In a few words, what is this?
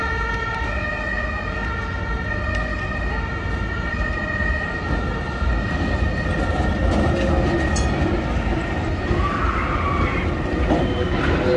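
siren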